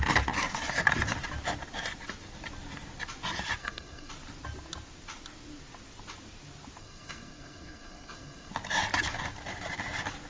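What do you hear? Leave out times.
Cardboard display box of a diecast model car handled and turned in the hands.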